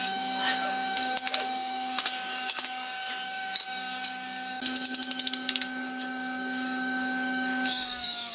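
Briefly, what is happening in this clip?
Workshop machine humming steadily.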